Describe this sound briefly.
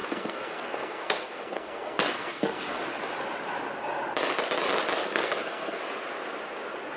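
Display fireworks bursting in the sky.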